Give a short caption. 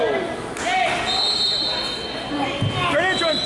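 Crowd of spectators and coaches shouting over one another in a large gym during a wrestling bout.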